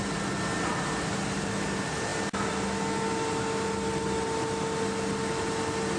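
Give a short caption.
HOMAG BAZ 32 CNC machining centre working a wooden panel.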